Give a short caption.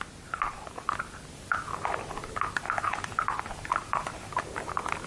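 Shaving cream foam being squished and worked close to the microphone.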